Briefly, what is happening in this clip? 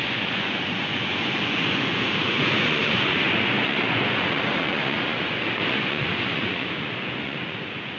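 Rough storm sea: surf breaking and washing ashore in a continuous rush.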